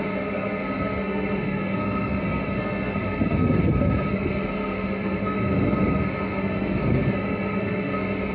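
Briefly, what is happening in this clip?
J/111 sailboat's inboard engine running at a steady speed under way, a constant drone with a strong hum.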